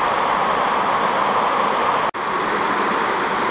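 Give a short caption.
Stream water rushing steadily down a rocky cascade.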